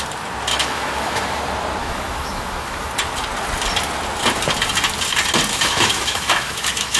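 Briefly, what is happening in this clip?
Building demolition by heavy machinery: sharp knocks and cracks of brick and wood being broken and dropped.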